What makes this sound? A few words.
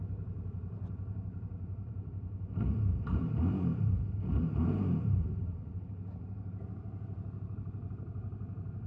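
motorcycle engine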